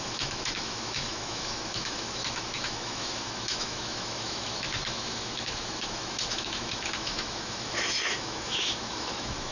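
Typing and clicking on a computer keyboard: irregular sharp keystroke clicks, with two short hissing sounds a little after seven and a half seconds in.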